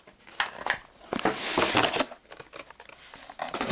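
Packaging rustling and crinkling as accessories are handled out of a cable box, with a few light clicks and a longer rustle near the middle.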